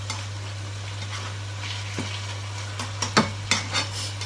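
Minced pork and holy basil sizzling in a non-stick frying pan as a spatula stirs and scrapes it, with several knocks of the spatula against the pan in the second half, the loudest about three and a half seconds in. A steady low hum runs underneath.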